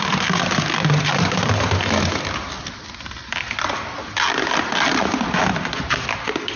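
Liquid vinyl (peelable sprayed rubber coating) being peeled by hand off a car's painted body panel. It gives a dense crackling as the film tears and lifts from the paint, easing off for about a second and a half near the middle before picking up again.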